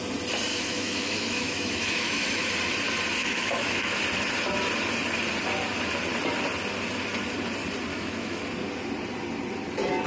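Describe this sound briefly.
Raw beef chunks sizzling as they go into hot oil with browned onions and garlic in a stainless steel pot.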